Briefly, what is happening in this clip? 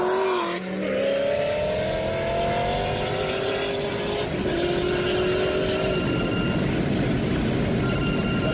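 High-performance car engines accelerating hard on the highway, revs climbing in long pulls.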